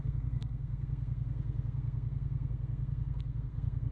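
Honda Rebel 1100's parallel-twin engine running steadily with an even low throb, with two faint light clicks.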